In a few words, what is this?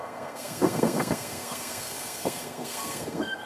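train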